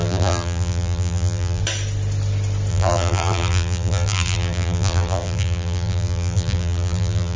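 A slotted steel spoon scraping and knocking against a stainless steel pot as thick curry is scooped out onto a plate, a handful of separate strokes spread through, over a steady low hum.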